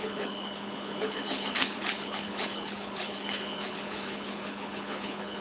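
Kitchen knife cutting along a catfish fillet on paper towels, with faint, irregular scraping and paper-rustling strokes.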